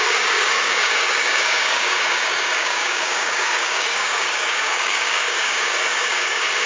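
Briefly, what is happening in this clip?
Small combined rice mill and maize grinder switched on.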